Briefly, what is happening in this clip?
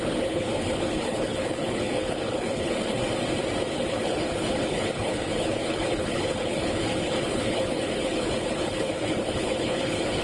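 F-16 fighter jet in flight, heard inside the cockpit: a steady, loud mix of jet engine and airflow noise under the canopy, with a constant hum at two fixed pitches and no change in level.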